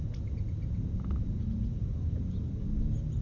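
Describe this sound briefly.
Low, steady engine rumble from a distant motor.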